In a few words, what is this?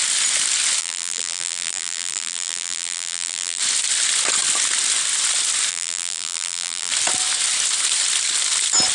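hammer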